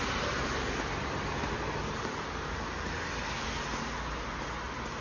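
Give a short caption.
Road traffic noise: a steady low rumble of passing cars.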